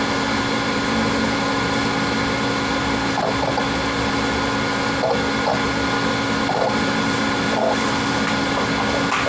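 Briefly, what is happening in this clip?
Four WD Black 4 TB hard drives (WD4004FZWX) spinning with a steady hum, overlaid by irregular clicking and chattering as their heads seek.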